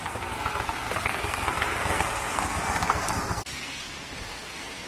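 Outdoor road noise: wind buffeting the microphone over the sound of nearby vehicles. About three and a half seconds in it cuts abruptly to a quieter steady hiss.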